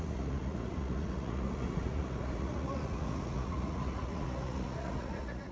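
New York City subway train running past a station platform: a loud, steady rumble and rail noise, with a faint whine that slides slightly lower in the second half.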